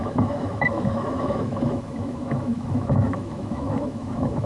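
Small waves slapping against a fishing kayak's hull, with irregular knocks and creaks from the boat and tackle and a brief high squeak about a second in.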